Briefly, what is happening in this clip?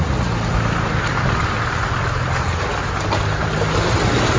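Off-road 4x4's engine revving up in repeated surges.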